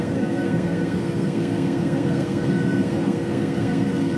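Boeing 757's twin turbofan engines heard from inside the passenger cabin as the airliner moves along the runway: a steady, loud noise with a few constant tones held through it.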